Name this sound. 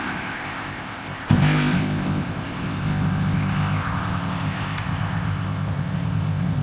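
engine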